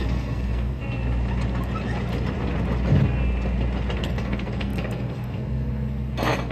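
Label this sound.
excavator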